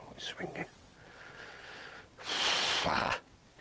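A man's short groan as his putt misses, then a loud, long exhale of frustration about two and a half seconds in.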